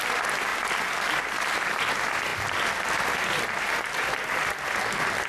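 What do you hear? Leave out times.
Audience applauding in a theatre hall after a live klezmer ensemble finishes a piece.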